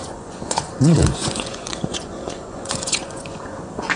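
A man chewing a mouthful of toasted bread with soft, scattered mouth clicks and smacks, and a short closed-mouth "hmm" of enjoyment about a second in.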